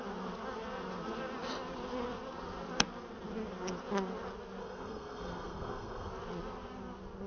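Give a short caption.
Honeybees buzzing at a hive entrance: a shifting drone of many overlapping wingbeats from foragers flying in and out on a busy spring day.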